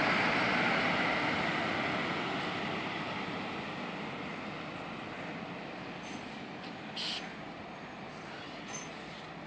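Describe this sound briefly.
WAP-1 electric locomotive and the coaches of an express train leaving the station, running past on the rails with a steady rolling rumble of wheels and bogies.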